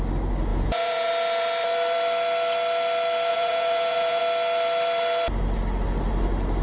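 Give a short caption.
Steady low rumble of a semi truck's diesel engine, heard from inside the cab while the rig creeps along.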